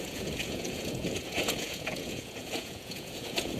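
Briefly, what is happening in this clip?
Mountain bike rolling down a dirt trail covered in dry leaves.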